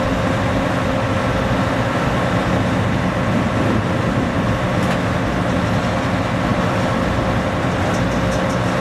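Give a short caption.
John Deere 9880i STS combine harvester's diesel engine running steadily at an even, unchanging speed.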